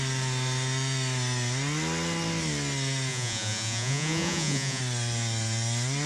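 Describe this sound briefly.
Gas-powered two-stroke ice auger engine running and drilling.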